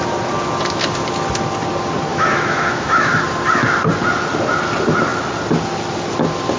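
Scattered clicks and knocks of a 2008 Cadillac CTS outside door handle being moved and fitted into the door, the sharpest about three and a half seconds in. A bird gives a few harsh calls in the middle.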